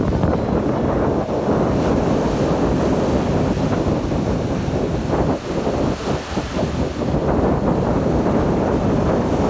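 Ocean surf washing onto a sandy beach, with wind buffeting the microphone in a loud, uneven rumble.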